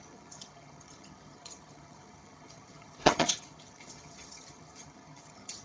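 Tableware clattering once on the table: a sharp clack about three seconds in, followed quickly by two or three smaller clicks, over faint room noise.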